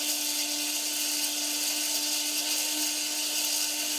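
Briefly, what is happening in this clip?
High-speed multifunction grinder running at full speed, grinding rice into powder: a loud, steady motor tone with a strong hiss above it.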